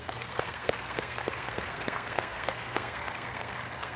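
A congregation applauding, with one person's claps close by at about three a second standing out over the crowd's clapping. The close claps stop about three seconds in and the applause dies down.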